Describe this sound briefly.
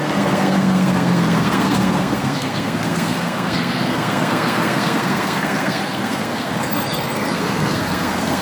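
Street traffic.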